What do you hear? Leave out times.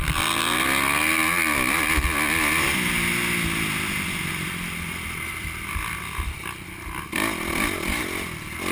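Dirt bike engine heard from the rider's helmet, revving up and dropping back again and again as the rider accelerates and shifts around the track.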